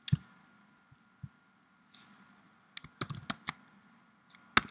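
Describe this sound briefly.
Computer keyboard typing in short quick runs as a username and password are entered, with a few isolated clicks before and after.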